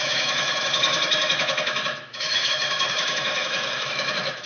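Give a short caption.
Three-quarter inch bowl gouge cutting the bottom face of a spinning ash bowl blank on a wood lathe, leveling it off: a loud, rasping cut with a fast, even ticking.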